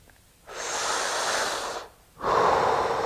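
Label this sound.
breathing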